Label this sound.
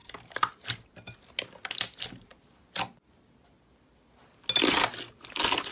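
slime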